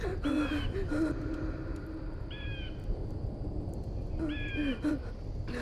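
A bird calling three times, about two seconds apart; each call is short and clear with a slight rise and fall.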